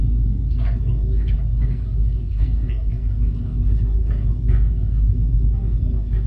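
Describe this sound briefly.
A pet slurping up water.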